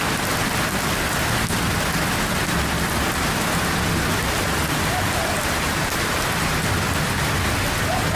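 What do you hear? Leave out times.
Steady rain falling.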